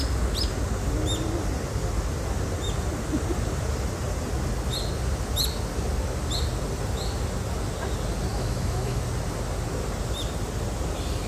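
Small birds chirping in short, high calls, a cluster near the start and more around the middle, over a steady low outdoor rumble.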